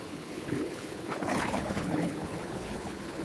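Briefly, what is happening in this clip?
Stream water rushing and swirling steadily through a small stone basin, with a few brief knocks and splashes from work in the basin.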